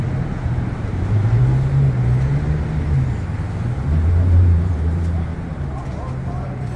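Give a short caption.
Street traffic.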